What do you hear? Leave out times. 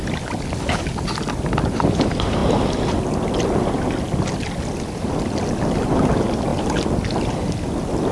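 Wind rumbling on the microphone and small waves lapping against a rocky shore, with a few brief rustles.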